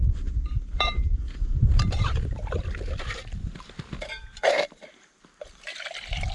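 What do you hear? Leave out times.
A mug dipped into a hole in the ice, scooping and pouring water, with clinks of the mugs.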